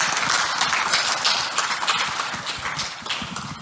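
Audience applauding: many hands clapping at once, thinning out a little toward the end.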